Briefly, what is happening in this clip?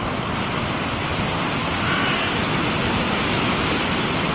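Steady rushing surf washing into the cove, an even noise with wind on the microphone.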